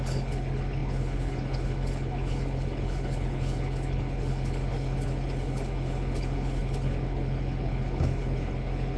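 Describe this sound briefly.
Glass lab beakers clinking now and then as recovered silver is moved from a large beaker into a smaller one, over a steady low hum.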